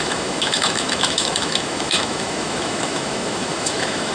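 Typing on a computer keyboard: a quick run of light keystrokes, then one louder single click about two seconds in.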